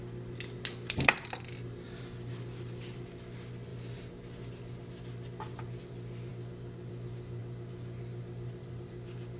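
A few sharp metallic clinks about a second in, from the spray can and hubcap being handled on a steel-topped workbench, with a couple of faint clicks later. A steady low electrical hum runs underneath.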